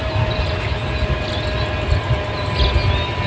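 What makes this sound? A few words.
model airplane engine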